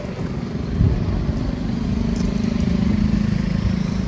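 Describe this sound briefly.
Road traffic passing close by.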